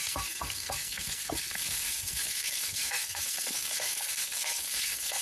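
Egg fried rice sizzling in a wok as a wooden spatula stirs and scrapes it, with frequent irregular scrapes and knocks against the pan over the steady frying hiss.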